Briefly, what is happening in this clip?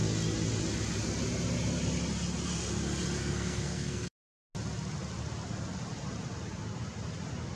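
A motor vehicle's engine passing close by.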